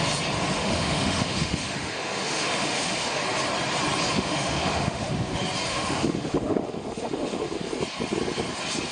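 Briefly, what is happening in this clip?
Turboprop aircraft engines running steadily, a loud continuous drone with a high whine.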